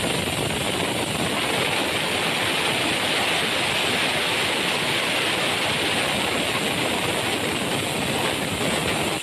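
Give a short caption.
Vertical band saw cutting lengthwise through a log, a loud dense noise.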